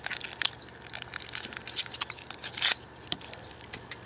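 Thin foil wrapper crinkling and crackling in irregular little clicks as a Kinder Surprise chocolate egg is unwrapped by hand. Behind it a bird gives a short high chirp over and over, about twice a second.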